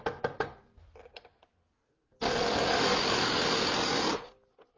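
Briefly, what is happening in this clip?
Hand work on a car's front brake and suspension: a quick run of about a dozen sharp metal clicks.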